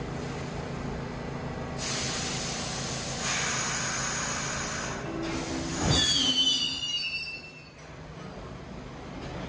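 New York City subway train on the 1 line rolling past on the express track, its steel wheels running on the rails. About six seconds in there is a loud clank, then wheel squeal sliding down in pitch before the noise briefly dies away.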